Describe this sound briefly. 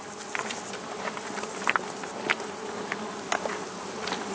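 Many honeybees buzzing around their hives in a steady, low hum, with a few faint ticks scattered through it.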